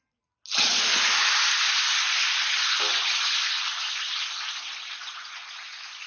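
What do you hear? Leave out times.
Turmeric-coated cauliflower florets frying in hot oil in an iron karai.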